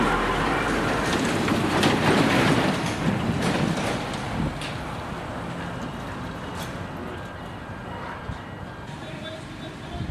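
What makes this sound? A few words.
truck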